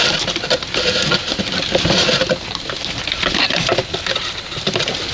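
Young fancy rats' claws scrabbling on a cardboard box as they climb over it and through its hole: an irregular patter of light scratches and taps.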